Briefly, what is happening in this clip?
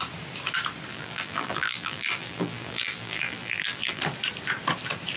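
Silver fox crunching and chewing a hard dried treat.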